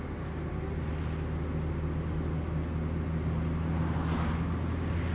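Car driving along a road, with a steady low drone of engine and road noise.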